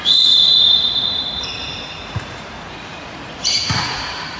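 A volleyball referee's whistle gives one long blast, the signal to serve, and is the loudest sound. The ball is then hit twice, about a second and a half apart, with a high shout at the second hit.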